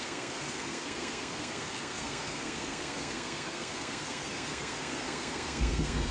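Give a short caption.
Steady rain falling with an even hiss.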